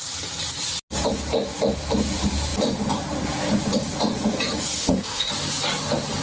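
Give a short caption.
Cherry tomatoes and sliced green chilies sizzling in a hot wok, a steady hiss of frying and steam while a metal spatula stirs them.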